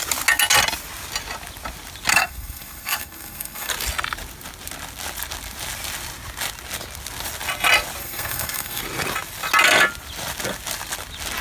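Scattered clinks and knocks of hard objects being handled, with a louder clatter about half a second in and another near the end.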